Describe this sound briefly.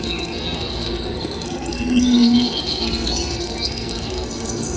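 Birds chirping and twittering in quick high, falling sweeps, most likely from the television's soundtrack, over a steady low hum.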